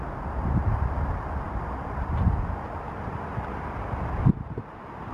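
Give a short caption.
Wind buffeting the camera microphone in irregular low rumbling gusts over a steady outdoor hiss.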